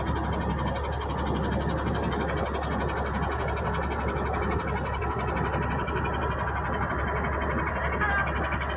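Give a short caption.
Indistinct talking in the background, with no words clear, over a steady hiss.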